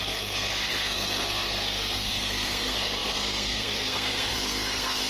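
Orchard spray lance hissing steadily as a fine mist of pesticide is sprayed onto the fruit trees, with a steady low hum underneath.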